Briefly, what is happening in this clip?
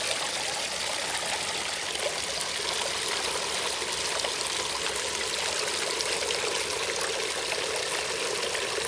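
Small garden bowl fountain running.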